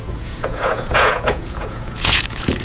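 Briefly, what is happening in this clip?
Hands threading thumb screws onto a CPU cooler block's spring-loaded mount: scattered light clicks and scrapes of metal and plastic parts being handled, with a couple of louder knocks.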